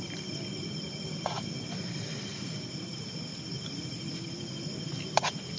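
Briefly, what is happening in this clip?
Steady high-pitched chorus of insects.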